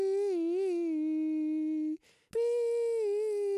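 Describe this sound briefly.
A man's voice humming two long, wavering notes with no backing. Each note slides slowly down in pitch.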